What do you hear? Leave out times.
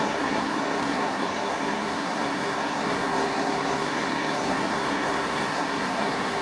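Pressure washer running steadily while its water jet sprays the underside of a car, a constant motor hum under a hiss of spray.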